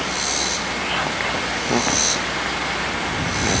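Steady outdoor background noise picked up by an old camcorder microphone, with a faint high-pitched buzz recurring about every second and a half.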